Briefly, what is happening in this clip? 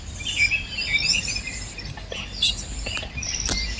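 Forest birds chirping and calling, many short overlapping calls, over a low steady rumble.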